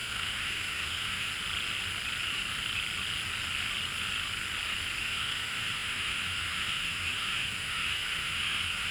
Frogs chirping, In Wetland Park